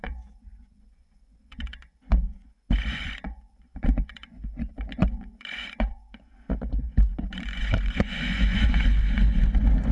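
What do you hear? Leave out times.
A BMX bike heard from a camera under its frame.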